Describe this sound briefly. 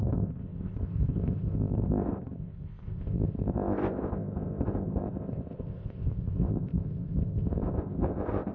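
Wind buffeting the microphone of a camera on a moving mountain bike: a loud rumble that keeps swelling and easing.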